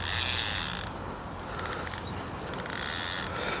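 Fishing reel being wound in, the line retrieved to bring the float rig back. It whirs in two spells of about a second each, with a few short clicks in between.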